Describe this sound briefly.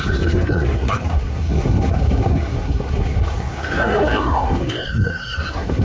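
Inflatable kayak on a C-Tug wheel cart being pushed down a concrete ramp into lake water, heard mostly as a steady low rumble of handling and wind on the microphone.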